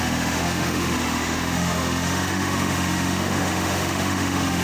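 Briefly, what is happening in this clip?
Polaris ACE single-seat off-road vehicle's engine running at a steady speed, without revving, while the machine sits bogged in deep mud.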